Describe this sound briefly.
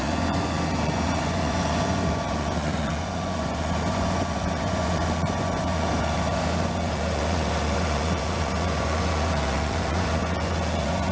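1962 Farmall 504's four-cylinder gasoline engine running at a steady idle.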